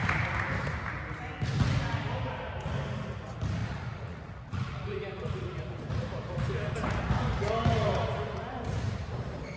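A volleyball being hit and bouncing on a hardwood gym floor: several sharp thuds a couple of seconds apart, with players' voices calling between them.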